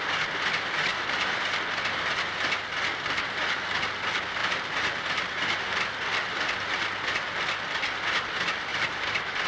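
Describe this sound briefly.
Textile-mill looms running.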